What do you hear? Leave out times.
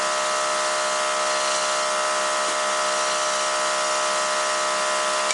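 Wood lathe motor running steadily with a whining hum while a steel chisel cuts and scrapes a spinning wooden spindle.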